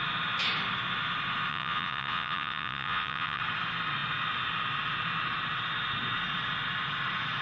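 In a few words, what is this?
room tone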